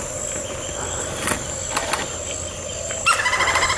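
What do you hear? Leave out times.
Lineated woodpecker calling.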